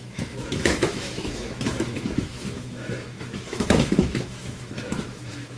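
Padded boxing gloves landing punches in sparring: scattered thuds, the loudest about half a second in and a cluster around three and a half seconds in.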